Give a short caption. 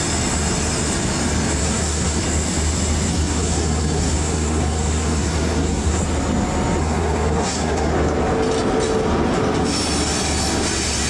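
Class 43 HST diesel power cars running past on station track: a steady low engine drone under high, thin wheel squeal from the curved track.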